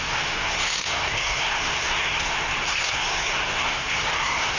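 Scissors snipping through a bunch of pandan leaves, two crisp cuts about two seconds apart and a third starting at the very end.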